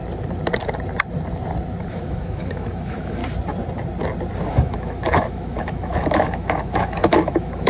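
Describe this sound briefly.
Plastic toy garbage truck and small plastic toy garbage cans being handled: irregular clicks, taps and light clatters of plastic parts knocking together, over a steady low hum.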